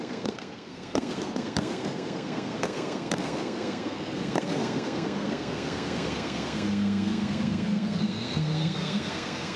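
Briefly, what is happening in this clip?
Strings of firecrackers crackling in a dense, unbroken rattle.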